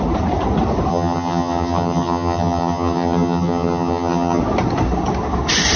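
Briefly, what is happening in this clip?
Narrow-gauge passenger train running along the track, heard from inside a carriage.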